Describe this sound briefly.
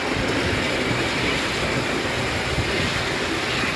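A 5-inch gauge coal-fired live-steam model of a Britannia locomotive running along its track, heard from the driving truck as a steady rush of running noise.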